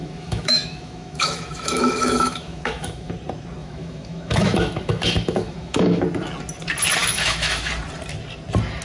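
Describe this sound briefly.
Steel utensils clinking and knocking against a stainless steel pot in a series of sharp strikes, with a thin curry mixture poured in from a mixer jar and stirred with a steel ladle.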